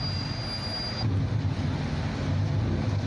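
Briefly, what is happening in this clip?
A motor vehicle engine running as a loud, low rumble whose pitch shifts up and down.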